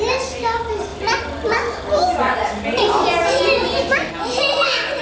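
Toddlers' high voices babbling and calling out, overlapping, with no clear words, over a faint steady low hum.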